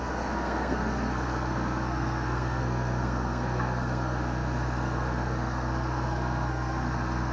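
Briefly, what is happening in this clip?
The diesel engine of a sewer-jetting tanker truck runs steadily, driving its pump and hose-reel gear.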